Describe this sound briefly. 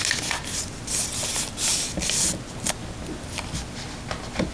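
Origami paper being folded and pressed by hand: irregular crisp rustles and sharp ticks of paper.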